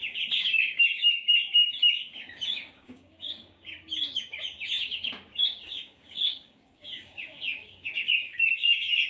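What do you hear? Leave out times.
A group of ducklings peeping nonstop, many rapid high calls overlapping, with a few short lulls.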